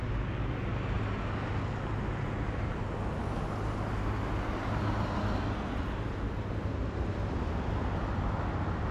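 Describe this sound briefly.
Street traffic: several cars pass one after another, over a constant low rumble of road noise.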